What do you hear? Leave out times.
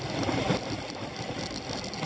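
Scott Foil road bike in motion, heard from an action camera clamped to its handlebars: a steady mechanical running noise from the drivetrain and tyres, with a faint constant hum.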